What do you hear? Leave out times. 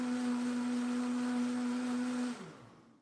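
Countertop blender motor running steadily at high speed, blending watermelon rind for a green smoothie.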